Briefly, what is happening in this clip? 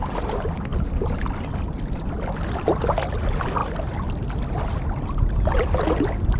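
Kayak being paddled.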